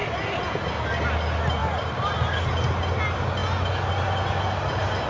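Outdoor ambience at a football ground: a steady low rumble with faint, distant shouts and voices from players and spectators.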